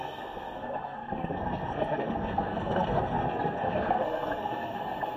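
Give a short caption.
Scuba divers' exhaled bubbles gurgling from their regulators over a steady muffled underwater rush, heard from inside a camera housing below the surface.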